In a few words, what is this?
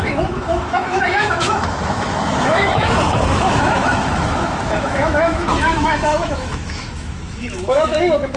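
movers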